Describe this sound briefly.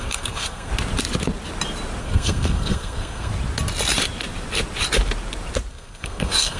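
Hand tools scraping and clicking against asphalt shingles as damaged shingles are cut free and worked loose.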